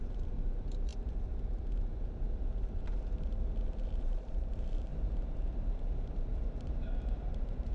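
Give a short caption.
Steady low road and engine rumble inside a Ford F-350 pickup's cab while driving.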